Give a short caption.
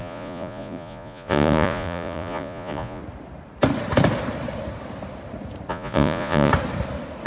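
Aerial fireworks shells bursting in a steady volley.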